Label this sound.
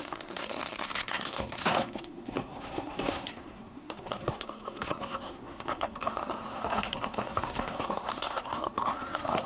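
plastic packaging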